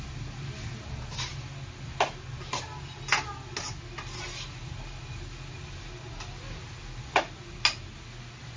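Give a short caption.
A spoon stirring bamboo shoots in a frying pan, with several sharp clinks of the spoon against the pan.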